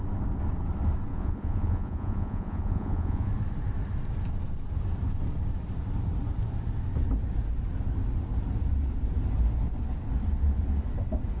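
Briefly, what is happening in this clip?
Steady road and engine rumble heard inside the cabin of a vehicle moving along a highway.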